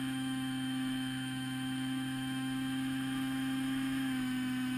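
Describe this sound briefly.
Electric motor and propeller of an EasyStar 2 RC plane, heard from its onboard camera, running at a steady pitch.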